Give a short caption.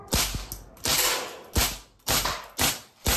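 Swiss Arms CO2 BB pistol firing 4.5 mm steel BBs.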